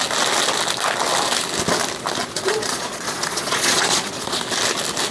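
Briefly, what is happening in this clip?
Packaging being handled and crinkled, a steady rustle with a few sharper crackles.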